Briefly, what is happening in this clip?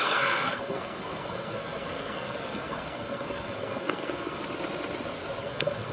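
Scuba diver's breathing heard through the regulator underwater.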